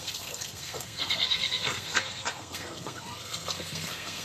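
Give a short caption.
Domestic ducks quacking, in short buzzy calls.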